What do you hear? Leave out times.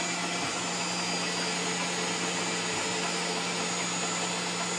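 Tormach PCNC milling machine running a drilling cycle with flood coolant pouring over the work: a steady whirring hiss.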